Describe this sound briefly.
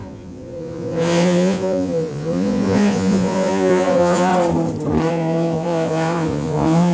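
Race car's engine held at high revs, its note wavering and dipping briefly a couple of times as the throttle is worked.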